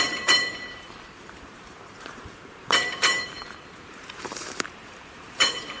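Level-crossing warning bell ringing with the barriers down, two sharp metallic strikes at a time, each pair about two and a half seconds apart, three pairs in all.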